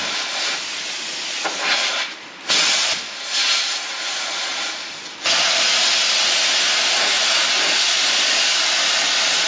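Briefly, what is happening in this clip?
Plasma cutter hissing steadily as it cuts through a rusted car floor pan.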